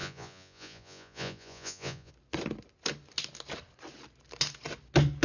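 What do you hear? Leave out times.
Hands squeezing and kneading a thick mass of purple foam slime, making irregular crackling and popping in clusters of sharp clicks as trapped air bursts.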